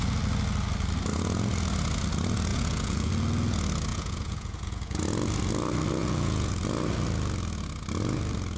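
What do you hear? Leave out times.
2014 Harley-Davidson Street Glide's Twin Cam V-twin through its stock slip-on mufflers.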